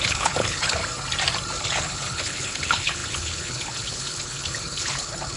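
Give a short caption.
Kitchen tap running onto mallow leaves being rinsed in a plastic colander, a steady splash of water.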